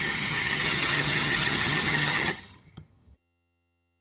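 Steady machine-like hum with a faint high whine. It drops away about two and a half seconds in, with a click, and the sound then cuts off to silence.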